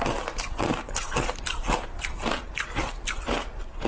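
Hard ice coated in matcha green tea powder being crunched and chewed in the mouth: an irregular run of sharp crunches, about three or four a second.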